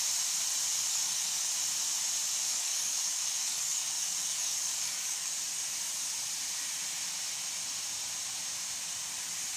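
Stovetop pressure cooker venting steam through its held-up weight valve: a steady, high hiss that slowly fades as the pressure inside drops after cooking, before the lid is opened.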